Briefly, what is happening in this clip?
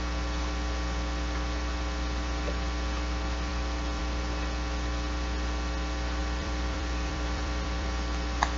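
Steady electrical mains hum.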